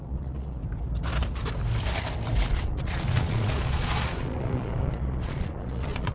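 Thin plastic sheet crinkling and rustling as gloved hands crumple it and pull it away from a cement-soaked cloth flowerpot, loudest from about one to four seconds in, with a few light clicks of handling around it.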